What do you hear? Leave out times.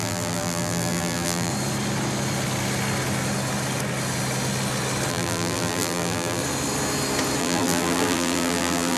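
Meccano model crawler tractor running under its own motor, a steady mechanical hum of motor and gearing.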